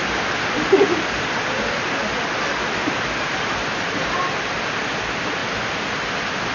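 A steady rushing noise, with one brief louder sound about a second in.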